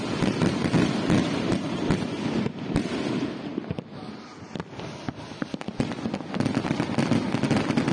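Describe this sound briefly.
Aerial fireworks display: shells bursting in rapid succession with crackling.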